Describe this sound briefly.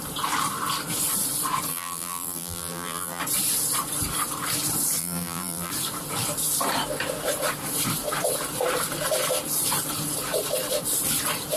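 Dishes being washed by hand at a kitchen sink.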